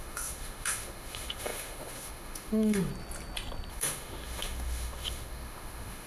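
People chewing noodles, with forks clicking and scraping on ceramic plates; the sharpest clink comes a little past three and a half seconds in. A short, falling voice sound is heard about two and a half seconds in.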